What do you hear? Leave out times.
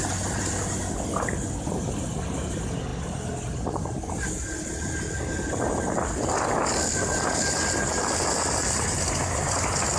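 Steady rumble of a vehicle driving, tyre and engine noise with wind on the microphone, swelling into louder rushes of noise at times.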